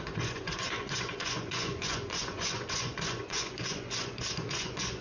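Screwdriver backing out the bearing-assembly screws from a SureShade actuator's metal tube: a quick run of short scraping, grating strokes, about three or four a second, as the screw threads turn in the tube.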